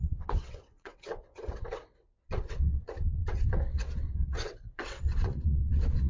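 Wooden spatula scraping and pushing lit, ash-covered charcoal briquettes around inside a small metal grill box in a series of short scrapes, spreading the hot coals. There is a short pause about one and a half seconds in.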